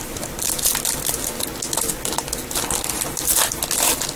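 Foil trading-card pack wrapper crinkling in quick, irregular crackles as it is torn open and crumpled by hand. The crackling starts about half a second in.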